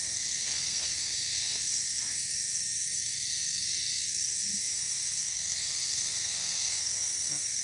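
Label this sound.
insects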